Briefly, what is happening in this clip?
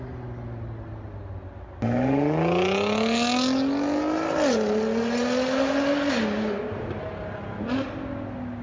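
Nissan GT-R R35 Nismo's twin-turbo V6 through an Armytrix aftermarket exhaust, accelerating and easing off, its pitch climbing and falling.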